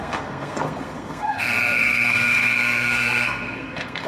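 Ice hockey rink's scoreboard buzzer sounding one steady blast of about two seconds, starting about one and a half seconds in, signalling the end of the first period. Voices and skate and stick clatter around it.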